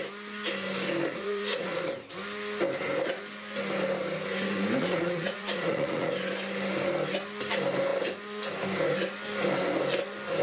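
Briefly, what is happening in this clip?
Electric immersion blender running in a glass jar, emulsifying oil, raw egg and lemon juice into mayonnaise; its steady motor sound wavers in a regular rhythm.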